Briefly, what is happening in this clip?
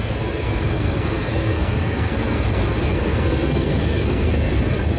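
Freight train cars rolling past on the rails.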